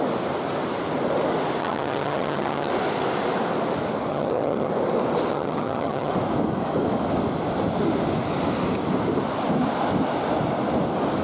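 Ocean surf breaking and washing steadily, with wind on the microphone.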